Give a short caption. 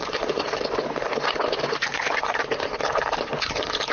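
Close-miked eating sounds: dense wet chewing and mouth smacking, one small click after another.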